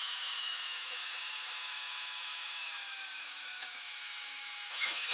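Dremel rotary tool with a small sanding disc, its motor a steady whine that slowly falls in pitch. About four and a half seconds in, the disc bites into the edge of a cut-out in a plastic enclosure with a loud, harsh grinding, sanding off the burrs.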